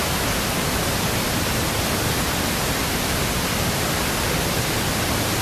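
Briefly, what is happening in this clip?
Waterfall rushing: a steady, even noise that does not change in level.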